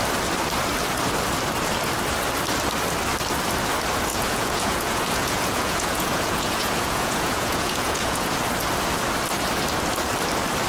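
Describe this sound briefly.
Steady rain falling on a window: an even hiss with frequent sharp ticks of single drops striking the glass.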